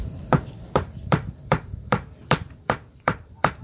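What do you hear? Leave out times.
Mason's hammer striking stone in a mortared stone foundation.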